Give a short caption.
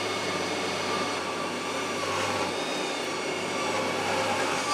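Small job-site table saw running and ripping a sapele board lengthwise: a steady motor whine under the noise of the blade cutting, which shifts a little a few times as the board is fed through.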